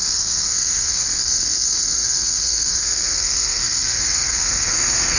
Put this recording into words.
Inside the temple, Bird calls, Sony PCM D50+soundmam okm